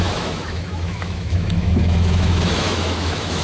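A 5-ton dump truck's engine running steadily while its raised bed tips out a load of soil, the dirt sliding and pouring onto the ground as a continuous rushing hiss over the low engine hum.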